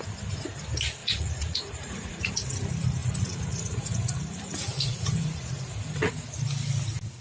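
Hot oil in a wok crackling and spitting with scattered sharp pops over a low steady rumble, with short spells of sizzling as flour-battered mushrooms fry.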